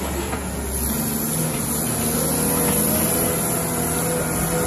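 CAT 930K wheel loader's diesel engine running steadily while the loader pushes snow with its plow blade. There is a short sharp knock about four and a half seconds in.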